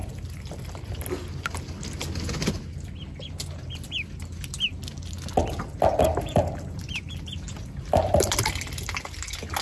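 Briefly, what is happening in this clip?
Welsh Harlequin ducklings peeping in quick runs of short high-pitched chirps, with a few louder knocks and splashes from the water tub they are swimming in.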